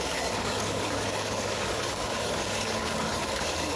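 Foaming bubbler fountain jets splashing into a shallow tiled pool: a steady rushing of water.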